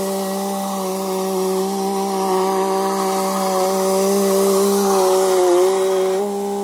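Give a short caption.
Small compact tractor's engine running steadily.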